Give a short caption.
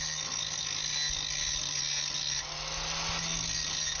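Makita angle grinder running and grinding metal off the edge of a rear brake caliper to clear the wheel. The grinding swells and eases a few times as the disc is pressed on and lifted off over a steady motor whine.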